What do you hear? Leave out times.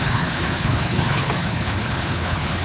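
Steady outdoor ambience: a low rumble under an even hiss.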